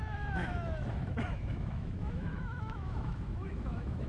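Steady low wind rumble buffeting the camera microphone as a kite buggy runs at speed across firm beach sand, with a voice calling out and laughing over it in the first second and again briefly later.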